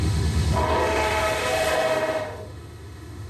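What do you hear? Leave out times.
CSX GE diesel locomotives' multi-chime air horn sounding in blasts.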